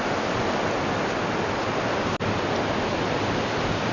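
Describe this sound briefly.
Ocean surf: chest-high waves breaking and washing ashore in a steady rush of noise.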